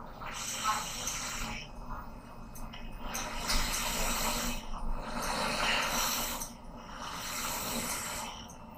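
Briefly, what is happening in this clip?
A person breathing heavily close to the microphone.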